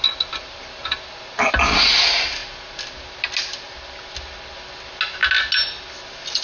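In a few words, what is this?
metal hardware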